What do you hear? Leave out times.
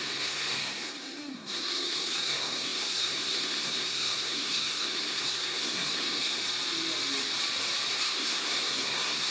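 A LEGO Technic car model's electric motors and plastic gear train running with the wheels spinning free, a steady whirring gear noise.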